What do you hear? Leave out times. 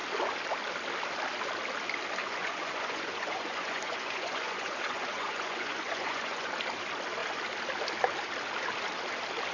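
The Gallatin River running shallow over a rocky bed: a steady rush of flowing water with small gurgles and the odd slightly louder splash.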